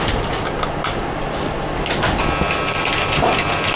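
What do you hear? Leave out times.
Scattered faint clicks and taps of tweezers and an opened iPhone 7 Plus housing being handled on a workbench.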